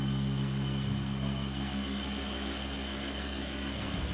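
Fadal CNC vertical mill with its spindle running and an end mill machining an aluminum part under flood coolant. There is a steady machine hum with thin high tones over a constant coolant spray hiss. The low hum shifts about a second in and again near the end as the cut changes.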